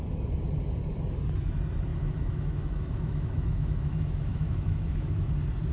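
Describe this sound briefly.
Steady low rumble of a moving vehicle heard from inside its cabin: engine and road noise while driving on a snow-covered road.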